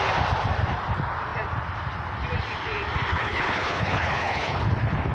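Steady engine-like noise with a broad hiss, dropping away about four and a half seconds in, over irregular low rumbling of wind buffeting the microphone. Faint voices are mixed in.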